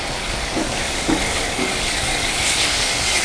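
Chopped onions sizzling as they fry in oil in a stainless steel kadai, stirred with a silicone spatula. The onions are nearly cooked. The sizzle grows a little louder toward the end.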